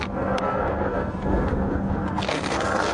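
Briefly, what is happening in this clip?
Gloved hands handling a fabric motorcycle tank bag, with scraping and rustling while items are stowed.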